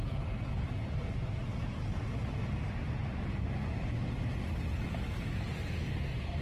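Gas fire pit burning, its flames rising through lava rock with a steady low rumble and soft hiss.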